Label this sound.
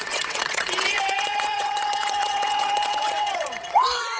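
voices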